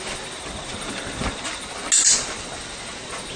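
Two sharp clicks a split second apart, about halfway through: a dog-training clicker pressed and released to mark the dog standing on its mat.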